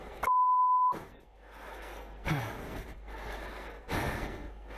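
A censor bleep, a steady 1 kHz tone lasting about two-thirds of a second, blanks out a word about half a second in. Around it comes heavy, hard breathing in slow swells, with a short falling groan near the middle.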